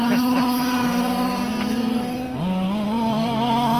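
Small engines of large-scale RC buggies running steadily at high speed, two pitches at once; their pitch dips briefly about two seconds in and climbs back.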